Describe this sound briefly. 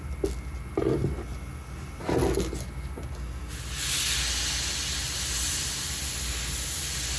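Airbrush spraying paint: the compressed-air hiss from the nozzle runs in long passes, stopping and restarting several times with short pauses between.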